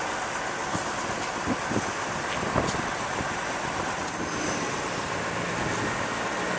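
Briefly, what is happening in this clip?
Mobile crane's engine running steadily during a lift, under a constant wash of wind on the microphone.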